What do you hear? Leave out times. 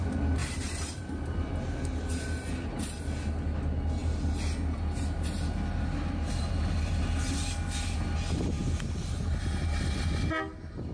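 Diesel-hauled freight train passing close by: a heavy low locomotive engine rumble with the clatter and screech of wagon wheels on the rails.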